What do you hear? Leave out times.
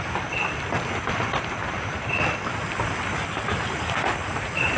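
Light drizzle on a tarp and leaves, with a soft hiss and scattered irregular drip ticks. Night insects call over it.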